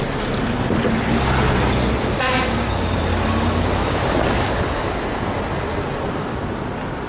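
Road traffic with vehicle engines running low and steady, a short horn toot about two seconds in, and a few light knocks.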